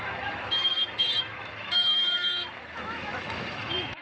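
Vehicle horn sounding two short toots and then a longer blast, over the chatter of a crowd and street noise.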